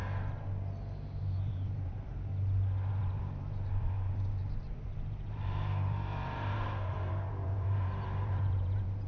Kienbergpark, Berlin, Deutschland - ropeway post drone
For the IGA (international garden exhibition) 2017, a ropeway was built across the Wuhle river valley, stretching over a few hundred meters . While the ropeway is running, it creates vibrations and resonances in the pole beneath.
(SD702, SL502 ORTF)